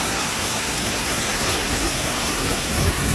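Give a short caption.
Two tall waterfalls pouring into a shallow pool: a steady, even rush of falling water.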